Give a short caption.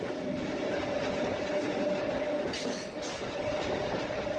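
SuperVia Série 500 electric multiple-unit train running at speed, heard from an open window: wheels clattering on the rails under a steady whine.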